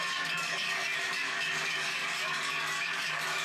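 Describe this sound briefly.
Many large cowbells worn by a herd of walking cows, clanging and ringing on top of one another with no pause.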